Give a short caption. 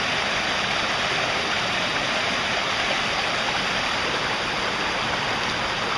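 Steady rushing of water pouring over a small river waterfall.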